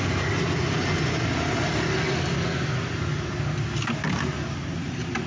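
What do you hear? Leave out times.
Steady low rumble of motor traffic.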